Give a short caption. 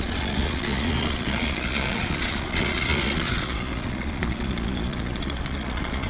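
Residential street ambience with a vehicle engine running steadily in the background.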